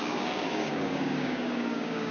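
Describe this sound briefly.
Several racing motorcycle engines running at high revs as the bikes lap an oval track, their pitch rising and falling as they pass and go through the turns.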